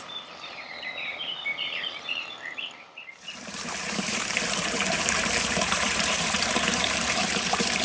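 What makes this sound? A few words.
water trickle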